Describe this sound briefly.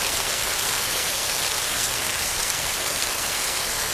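Steady rain falling, a constant hiss with scattered sharper drop hits standing out now and then.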